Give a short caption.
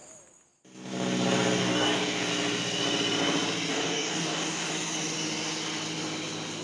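Airplane engine drone as the plane flies over.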